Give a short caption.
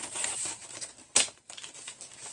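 Paper and cardboard packaging rustling and crinkling as it is handled, with many small sharp crackles.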